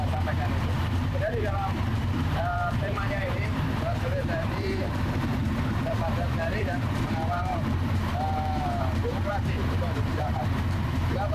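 Steady low rumble of military vehicle engines as a column of tactical vehicles drives past, with a voice talking indistinctly over it.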